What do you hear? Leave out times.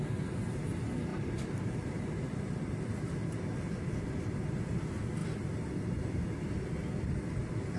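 Indian Railways freight train of covered goods wagons rolling steadily past close by, its wheels rumbling on the rails.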